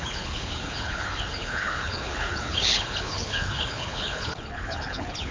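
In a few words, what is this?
birds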